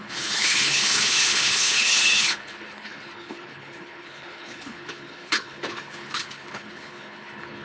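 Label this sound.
drill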